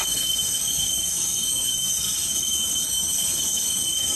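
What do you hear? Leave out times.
Rainforest insect chorus, a steady high-pitched drone at several pitches, with scattered faint clicks and snaps.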